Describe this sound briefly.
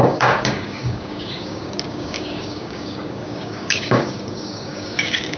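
Eggs being cracked and broken open over a stainless steel mixing bowl of flour: a series of sharp taps and shell cracks, scattered through and sometimes in quick clusters.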